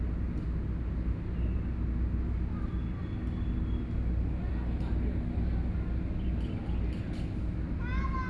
大安區民炤里, Taipei City - in the Park
Community-based small park, Children's play area
Sony PCM D50+ Soundman OKM II